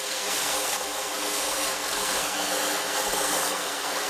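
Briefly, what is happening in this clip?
Sandblasting cabinet's blast gun hissing steadily as compressed air drives abrasive grit against rusty metal parts, stripping the rust.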